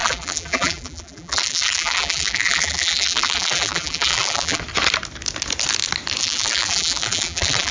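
Foil trading-card booster pack wrapper crinkling and tearing as it is pulled open by hand: a few scattered crackles at first, then a dense run of crinkling from about one and a half seconds in until near the end.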